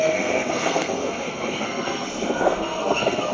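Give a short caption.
Scattered voices of players on a soccer field over a steady rushing background noise.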